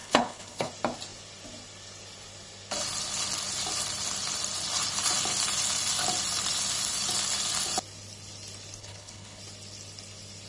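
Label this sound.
kitchen cooking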